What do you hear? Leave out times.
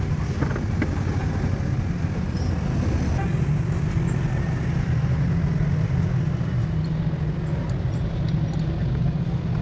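An engine running steadily with a low, even hum.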